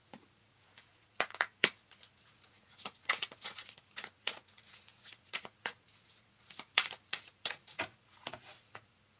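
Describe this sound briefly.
A large deck of tarot cards being shuffled and handled by hand over a wooden table: irregular crisp snaps and slaps of the card edges.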